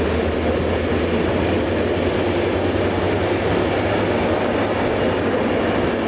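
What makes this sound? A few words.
freight train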